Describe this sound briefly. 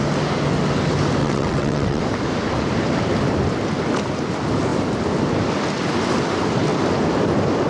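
A steady rush of wind on the microphone and of river water, under a low, steady hum that fades and returns: the engine of the passing CSL Niagara, a 222 m bulk carrier.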